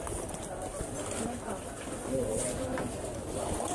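Indistinct voices of people talking nearby, with a few short clicks and knocks.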